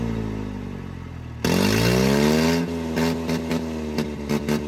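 Mahindra 575 DI tractor's four-cylinder diesel engine revved with its exhaust silencer removed, so it runs open-piped and loud. The revs fall away, are pushed up hard again about one and a half seconds in and held, then it is blipped in quick stabs of the throttle.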